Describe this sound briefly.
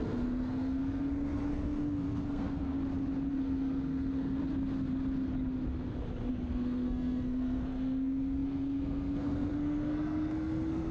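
Honda CBR600RR's inline-four engine pulling steadily at a moderate, wavering pitch.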